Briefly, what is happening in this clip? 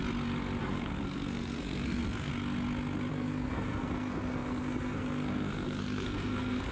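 Briggs & Stratton LO206 four-stroke single-cylinder kart engines at racing speed, heard onboard from close behind another kart. The engine pitch climbs and falls repeatedly with speed through the corners.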